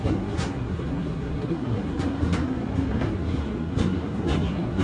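Container freight train rolling past at close range: a steady low rumble of wagons and wheels, with sharp wheel clacks over the rail joints every second or so.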